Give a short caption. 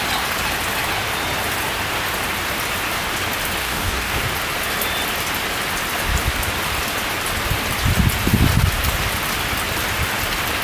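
Steady rain falling on a lake and the trees around it, an even hiss with no letup.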